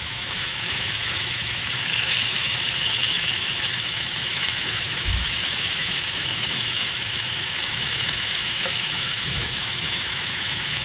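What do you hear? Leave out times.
Marinated beef bulgogi sizzling in an oiled frying pan.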